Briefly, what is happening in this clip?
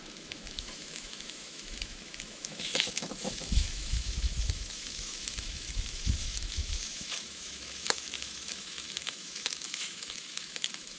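Chicken and bacon sizzling steadily on the hot mesh grill of a car-rim barbecue over coals. Scattered sharp clicks and taps as the food is handled on the grill.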